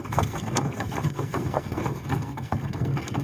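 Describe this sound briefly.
Donkeys running over dry sandy ground while dragging plastic water drums that roll behind them on ropes: a continuous low rumble with an irregular clatter of hoofbeats and knocks.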